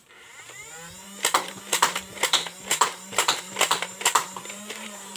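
Nerf Elite Stryfe flywheel blaster spinning up with a rising whine, then humming steadily while darts are fired semi-auto in a quick run of sharp shots, about two a second, emptying a six-round magazine.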